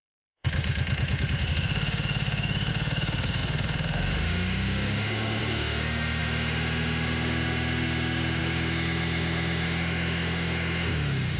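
Kawasaki Brute Force 750's V-twin engine running, heard up close. About half a second in it cuts in at idle, rises to a higher steady speed around four and a half seconds in, and drops back to idle near the end.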